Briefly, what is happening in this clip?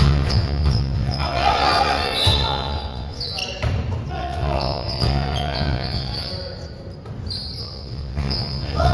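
Indoor volleyball being played in a large echoing gym: several sharp ball strikes and bounces, with players' voices calling and shouting in between.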